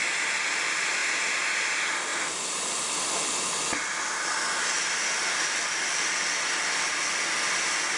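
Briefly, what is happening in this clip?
Propane torches burning into a small gold-melting furnace with a loud, steady rushing hiss as the crucible of ore and flux is heated.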